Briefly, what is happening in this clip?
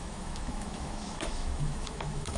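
Keystrokes and clicks on a computer keyboard and mouse while keyboard shortcuts such as Ctrl+Z are entered.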